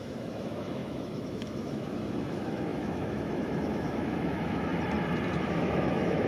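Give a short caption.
Airbus A350-900's two Rolls-Royce Trent XWB turbofans at take-off power during the take-off roll, heard as a steady distant rumble with a faint high whine.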